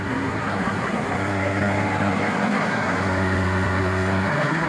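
Diesel engine of a Unimog-type truck idling steadily, growing a little louder over the few seconds.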